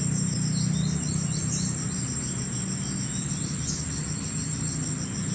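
Insects chirping in a steady high trill with quick regular pulses, over a steady low hum.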